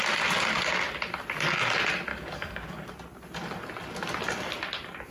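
.50 calibre lead balls rattling and clattering out of a tipped ball mill jar along with the milled black powder. There are louder bursts of clatter at the start and again about two seconds in, then a lighter, scattered rattle.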